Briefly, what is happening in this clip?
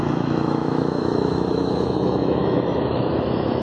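Steady highway traffic of trucks and cars passing at speed.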